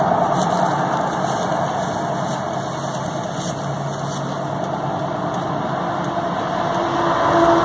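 Steady vehicle engine hum heard from inside a car parked on a highway shoulder, growing louder near the end.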